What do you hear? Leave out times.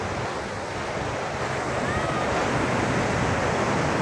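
Ocean surf breaking and washing up a sandy beach, with wind buffeting the microphone.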